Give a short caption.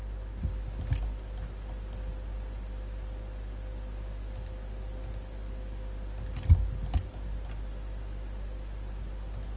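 Computer mouse buttons clicking, a dozen or so short sharp clicks in small clusters, several with a dull low knock under them, over a steady low hum.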